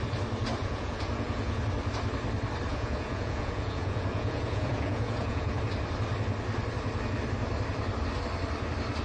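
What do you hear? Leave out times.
Train running along the track: a steady low rumble of wheels on rails, with scattered faint clicks.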